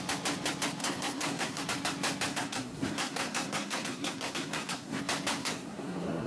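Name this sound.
car engine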